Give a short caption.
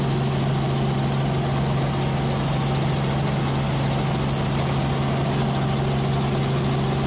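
Robinson R44 helicopter in flight, heard from inside the cabin: a loud, steady drone of its piston engine and rotors, with a strong low hum that holds one pitch throughout.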